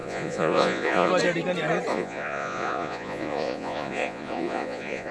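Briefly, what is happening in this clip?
Several people talking at once: the chatter of a gathered crowd.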